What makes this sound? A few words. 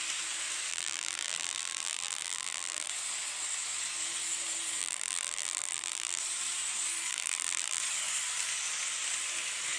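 model train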